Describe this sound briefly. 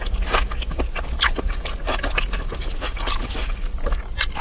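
Close-up chewing of roasted chicken: wet, irregular mouth clicks and smacks as she eats. Her fingers pull the chicken apart on the plate at the same time.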